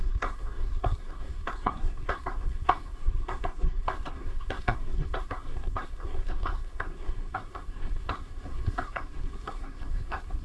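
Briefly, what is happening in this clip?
Hand screwdriver driving a mounting screw through a thermostat base into a wooden stud.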